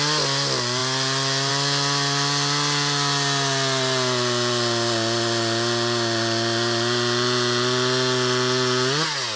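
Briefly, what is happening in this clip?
Poulan Pro two-stroke chainsaw pull-started, catching after a few pulls and idling steadily.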